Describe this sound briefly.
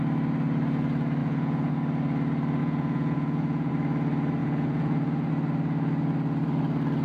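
Car engine and road noise heard from inside the cabin.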